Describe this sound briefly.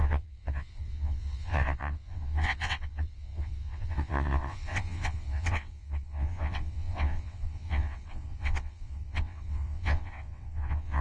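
Wind blasting across the microphone of an action camera on a windfoil rig: a heavy, steady rumble broken by constant irregular crackles and buffeting, with water rushing and spraying off the board.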